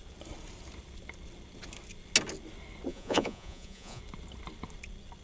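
Handling noise in a small boat as a snakehead is held in a lip grip and unhooked with pliers: small clicks and two sharp knocks about a second apart, the first the louder, over a low steady rumble.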